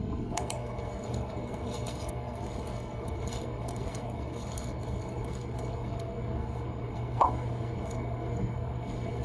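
A single sharp plop of something dropping into a pot of water, about seven seconds in. Two light clicks come near the start.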